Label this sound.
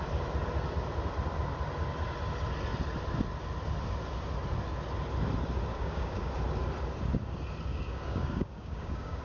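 freight train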